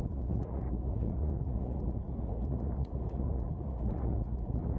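Steady loud rumbling noise with scattered faint clicks.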